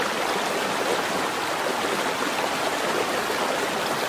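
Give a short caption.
Small rocky forest stream running steadily, its water splashing over stones and down a low cascade.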